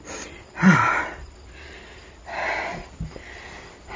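A woman breathing heavily through her mouth, with long breathy exhales about every second and a half; the loudest, about a second in, opens with a short voiced sigh. She is winded and hot from working outdoors in humid heat.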